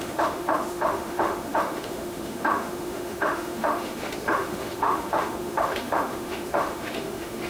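Close-miked chewing of a big mouthful of chicken sandwich on a bun: short, regular chewing sounds about two or three times a second, with brief pauses.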